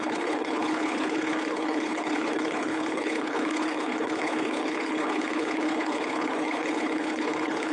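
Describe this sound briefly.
Film projector running steadily: an unchanging motor hum with the mechanical whir of the film transport.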